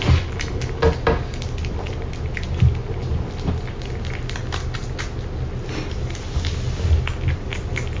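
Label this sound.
kitten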